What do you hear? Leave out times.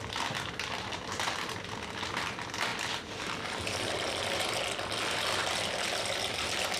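Water at a rolling boil in a cooking pot, a dense crackle of small bubbling clicks.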